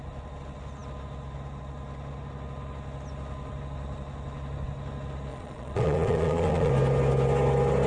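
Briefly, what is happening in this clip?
New Holland T7.185 tractor's six-cylinder diesel engine running steadily under load while pulling a five-furrow reversible plough.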